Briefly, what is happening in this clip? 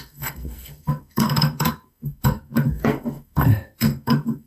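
Irregular metallic clicks and clinks of a wrench working the nut of a braided stainless-steel supply hose at a toilet tank fitting, as the connection is tightened by hand.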